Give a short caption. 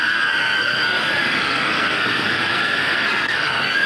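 BetaFPV Beta95X V3 cinewhoop quadcopter's brushless motors whining in flight, the high pitch rising and dipping as the throttle changes.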